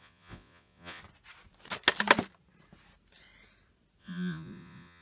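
A small clear plastic zip bag crinkling and rustling as it is handled, with a loud cluster of crackles about two seconds in. Near the end comes a short hummed sound from a woman's voice.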